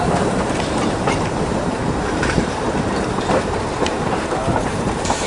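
Old tram rolling slowly over depot track, a steady rumble of steel wheels on rail with a few irregular clanks as the wheels cross rail joints and switches.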